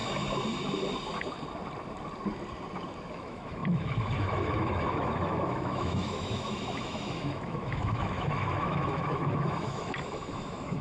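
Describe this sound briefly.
Scuba breathing heard underwater.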